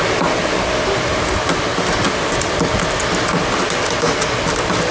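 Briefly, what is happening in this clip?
Irregular sharp cracking and snapping as the lens of a Ford Transit headlight assembly is pried off its housing with a small screwdriver: the sound of the heat-softened glue seal coming apart.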